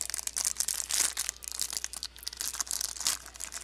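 Trading card packaging being torn open and crinkled by hand: a dense, continuous crackle of plastic wrapping.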